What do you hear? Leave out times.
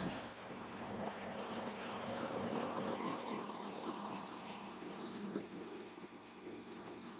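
Kaempfer cicada (niiniizemi, Platypleura kaempferi) singing one continuous high-pitched buzz.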